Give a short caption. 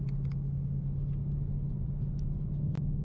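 Ford Mustang's stock exhaust in track mode, heard from inside the cabin while cruising.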